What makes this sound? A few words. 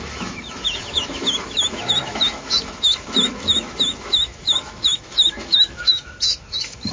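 duckling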